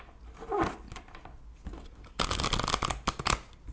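A deck of oracle cards being shuffled by hand. A quick run of rapid card flicks comes about two and a half seconds in and lasts about a second, after softer handling noises.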